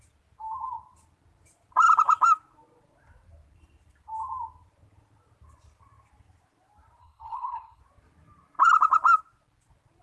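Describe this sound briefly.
Zebra dove (perkutut) singing.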